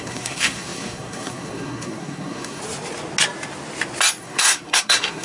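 Hard plastic clatter of cordless drill bodies and 18V Li-ion battery packs being handled and set down: a handful of sharp knocks and clacks, mostly between about three and a half and five seconds in, the loudest about four seconds in.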